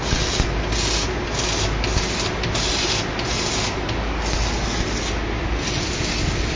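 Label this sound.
welding arc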